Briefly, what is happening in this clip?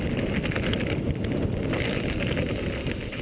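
Loud, steady wind buffeting the microphone of a mountain bike's handlebar camera during a fast downhill ride, mixed with the rumble of the tyres on a dirt and grass trail.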